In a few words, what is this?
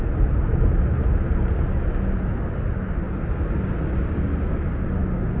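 traffic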